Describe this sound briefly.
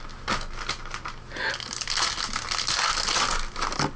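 Wrapper of a Panini Prizm basketball trading card pack crinkling and tearing as it is opened by hand.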